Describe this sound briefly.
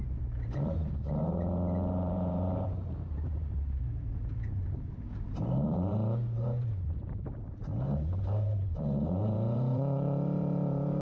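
2000 Toyota RAV4's engine revving up and down repeatedly while driven over a dirt course, its pitch rising and falling several times.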